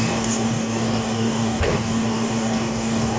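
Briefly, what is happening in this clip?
A knife tapping and knocking on a cutting board every so often as oranges are cut and peeled.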